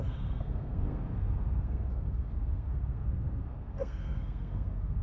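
Steady low rumble of vehicle noise, with two brief sharp clicks about four seconds apart as wire is worked and clamped with pliers at a car's fuse box.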